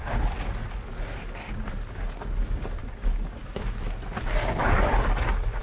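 Electric mountain bike riding a rough trail: wind rumble on the microphone with rattles and knocks from the bike and tyres over rough ground, and a louder hiss about four and a half seconds in.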